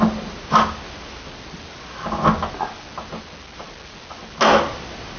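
A few light clicks and taps of a thin metal probe worked in a hole bored through a wooden door into a lever lock's case, with one sharp click about four and a half seconds in.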